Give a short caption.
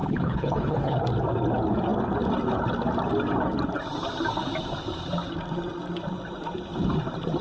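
Underwater bubbling and rushing of water, typical of a scuba diver's exhaled bubbles heard on an underwater camera.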